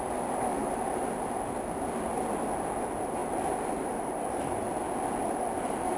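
Steady running noise heard inside a SEPTA Market-Frankford Line Adtranz M4 subway car, the wheels rolling on the rails as the train moves along at an even pace.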